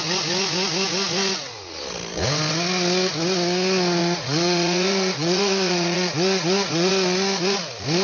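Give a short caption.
Two-stroke gasoline chainsaw cutting into a wooden log, its engine note dropping under load in each cut and climbing back as the bar frees, over and over.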